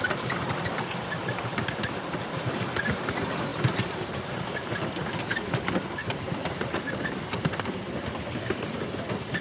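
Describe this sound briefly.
Miniature railway passenger carriages running along the track with a steady rumble and scattered clicks of the wheels over the rail joints.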